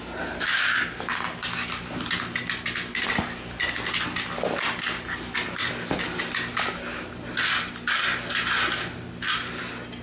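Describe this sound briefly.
Irregular clicking and clattering of small plastic HO slot cars and track as they are handled and nudged along the track, over a faint steady low hum.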